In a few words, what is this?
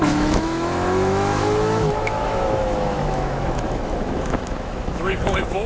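car engine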